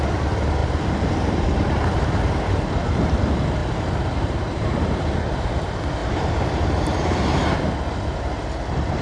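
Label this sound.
vehicle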